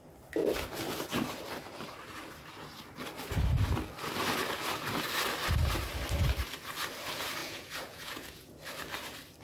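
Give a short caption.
A plastic bag crinkling and rustling as it is wrapped around a wet potato and rubbed between the hands, with a few low thumps of handling against the floor.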